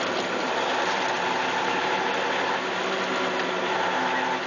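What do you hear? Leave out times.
Steady drone of a MAZ snowplough truck's diesel engine and road noise, heard from inside the cab while driving.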